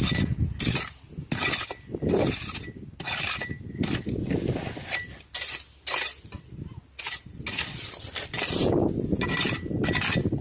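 A small metal hand rake scraping and raking through coarse gravel and shell grit in a rock crevice, digging for clams: repeated short scratchy strokes with stony clinks, roughly one or two a second.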